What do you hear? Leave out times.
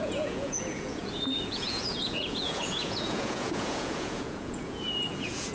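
Birds chirping: many short, quick chirps and trills scattered throughout, over a soft steady background.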